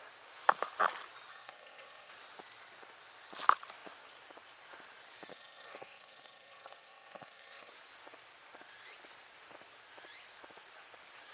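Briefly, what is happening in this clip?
Insects calling in a steady high-pitched chorus.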